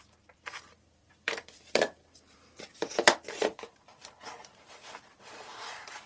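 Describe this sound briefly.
Hands unpacking a cardboard product box with a foam insert: parts, small boxes and a manual lifted out and set down on a cardboard surface. Scattered taps and knocks, with a few longer rustling scrapes of cardboard and paper.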